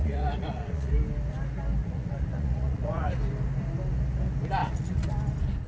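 A vehicle engine idling with a steady low hum, heard from inside the cab through an open window, with faint voices over it. The hum thins out near the end.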